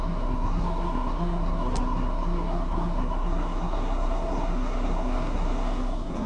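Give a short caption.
Small diesel engine of a homemade ridable garden-railway locomotive idling steadily, heard from inside its cab.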